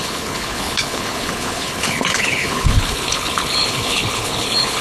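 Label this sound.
cutlery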